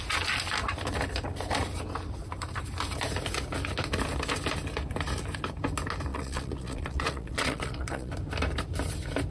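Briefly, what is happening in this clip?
Origami paper rustling and crinkling in the hands as it is folded and creased, in irregular bursts with a few sharp ticks.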